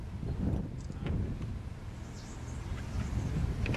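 Wind buffeting the microphone: an uneven low rumble, with a few faint clicks.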